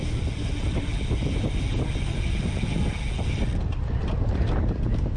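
Cyclocross bike ridden at race pace over rough ground: a heavy rumble of tyres and wind on the microphone, with the chain and drivetrain rattling. A steady high whirr runs until about three and a half seconds in, then gives way to scattered clicks and knocks.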